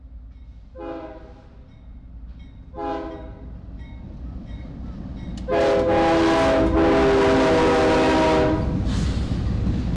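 CSX freight train's diesel locomotive horn sounding two short blasts and then a long blast of about three seconds, very loud, as the locomotives pass close by. Under it the low rumble of the diesel engines and the rolling train grows steadily louder.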